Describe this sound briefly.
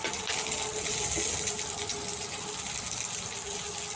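Diced meat and garlic sizzling in hot oil in a metal wok, with a steady high hiss. Over it come frequent sharp clicks and scrapes of a metal spatula stirring against the pan.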